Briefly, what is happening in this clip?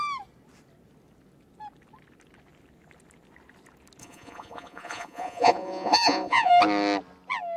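Two black swans calling at close range, mixing high, bugling calls with deep honks.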